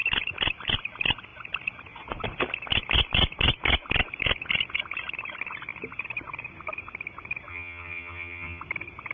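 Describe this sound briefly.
Barn owls in the nest cavity calling.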